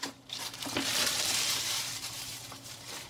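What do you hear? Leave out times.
Plastic bag crinkling and rustling as a bunch of large green onions is unwrapped.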